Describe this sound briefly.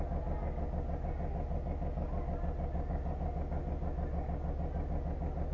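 An engine idling steadily: a low, even drone with a fast flutter that does not change.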